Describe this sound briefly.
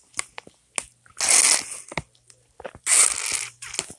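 Plastic drink pouch crinkling as it is handled: scattered small clicks and crackles.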